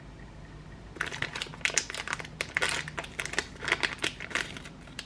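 Plastic crinkling and clicking as a COVID rapid test swab is handled and stirred in its plastic extraction tube. It comes in a quick irregular run starting about a second in and stops shortly before the end.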